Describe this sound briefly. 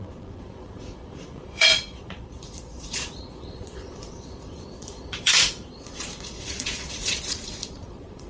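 Eating sounds: dried seasoned laver crackling as it is folded around rice by hand and eaten, with faint scattered crackles. Two sharp clicks stand out.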